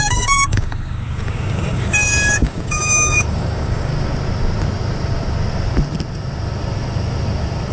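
FPV quadcopter's brushless motor ESCs chiming their power-up tones: a quick rising run of beeps, then two longer beeps about a second apart, the signal that they have picked up the throttle signal. A steady low rumble runs underneath, with a couple of sharp clicks.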